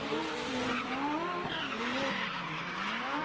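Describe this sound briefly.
Drift car engine revving up and down again and again, with tyre squeal as the car slides round the track.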